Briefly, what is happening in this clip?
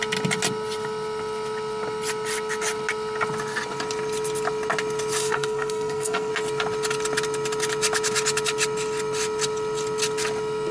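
Hand work setting floor tile: scattered clicks, knocks and rubs of tools, tiles and plastic tile-leveling clips being handled, over a steady electrical hum.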